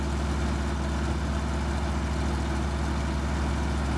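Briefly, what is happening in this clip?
1987 Chevrolet C70 dump truck's gasoline engine running steadily.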